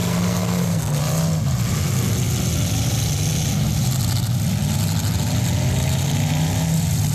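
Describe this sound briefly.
Demolition derby cars' engines running hard, several at once, their pitch rising and falling over and over as they rev.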